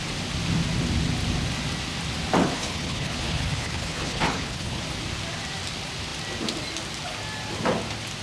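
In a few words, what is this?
rain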